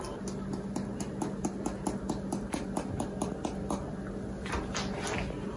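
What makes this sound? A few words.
spice jar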